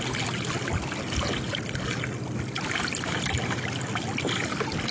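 Small ripples lapping and trickling against a kayak's hull, with scattered little splashes and drips.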